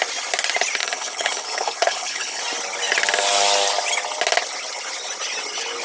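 Hand chisel cutting and scraping into a carved wood panel, with a few sharp clicks and knocks as the blade bites. The loudest click comes about four and a half seconds in.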